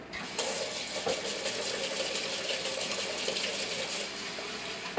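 Kitchen faucet running hot water into a small stainless steel bowl, a steady rush that starts about half a second in and stops just before the end.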